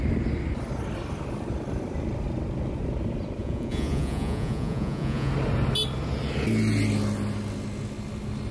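A motorcycle engine passes close by about six and a half seconds in, loud at first and then fading as it moves away, over a low rumbling street background. A short sharp click comes just before it, and the sound cuts off abruptly near the end.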